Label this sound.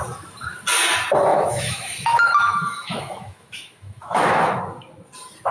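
human voice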